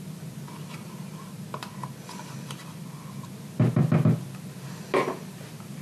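Four quick knocks in a row, then a single knock about a second later: a small colorant cup and spoon knocked against a plastic cup and set down on the table while colorant is mixed into soap batter.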